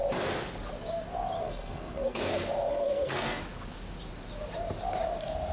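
Spotted dove cooing softly in three low, wavering phrases: the male's urging coo ('thúc') that pushes the breeding female to lay. A few sharp knocks and faint high chirps of small birds come through between the coos.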